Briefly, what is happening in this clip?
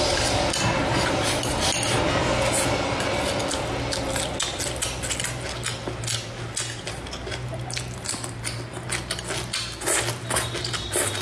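Utensils clicking and scraping against bowls and plates while eating.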